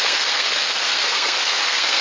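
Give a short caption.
Small stream of water splashing over stones, with drops falling from a mossy rock overhang into it; a steady rush of water.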